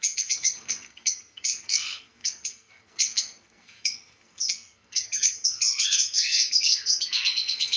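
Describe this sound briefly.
A cage of white, grey and silver Java sparrows chirping.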